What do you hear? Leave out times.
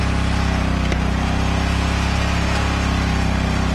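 Small gasoline engine of a hydraulic log splitter running steadily.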